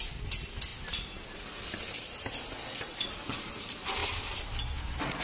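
Yamaha MT-15's single-cylinder engine being bump-started by pushing, giving irregular pops and sputters over a low rumble; its battery is flat after about three months unused.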